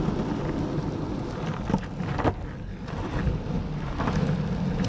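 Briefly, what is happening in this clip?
Longboard wheels rolling on pavement: a steady, coarse rumble.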